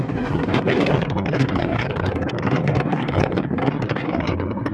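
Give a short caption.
Wind buffeting the microphone in the open back of a moving chander gari jeep, steady and gusty, with the jeep's running and road noise underneath.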